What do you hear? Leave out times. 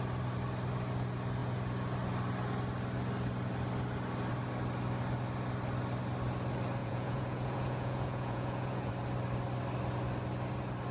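Single piston engine and propeller of a light aircraft in cruise, heard inside the cabin as a loud, steady drone.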